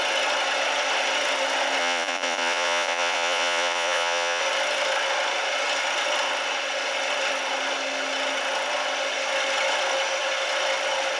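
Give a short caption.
25 mm APMT 1003 indexable end mill taking a light 0.5 mm finishing pass at slow feed across a steel block on a CNC mill. Steady, even cutting noise throughout, with a steady tone underneath.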